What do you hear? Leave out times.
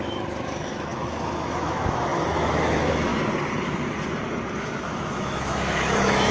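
Road traffic noise: a steady rush of vehicles on a city road, swelling several times as vehicles pass close by.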